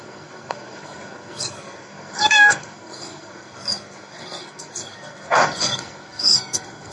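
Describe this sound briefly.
Newborn kittens mewing: thin, high squeaks on and off.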